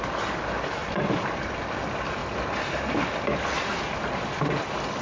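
Seafood sauce sizzling steadily in a pan on the stove, with a few sharp knocks of a utensil against the pan as it is stirred.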